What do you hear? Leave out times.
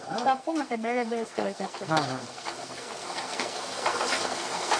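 Sliced onions frying and sizzling in a steel kadai while a steel ladle stirs them, scraping and clicking against the pan.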